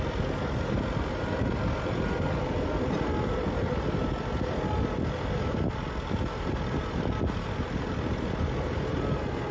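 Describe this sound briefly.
Kubota M6040 tractor's four-cylinder diesel engine running steadily under load while working dry soil, with scattered short knocks from the ground work.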